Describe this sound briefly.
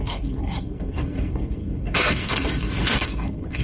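A person chewing food with the mouth closed: soft, wet clicking bites.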